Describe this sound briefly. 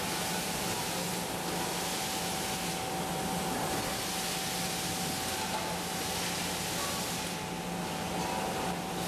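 Machinery of an aluminum cookware production line running: a steady, loud machine din with a constant low hum and a constant higher whine.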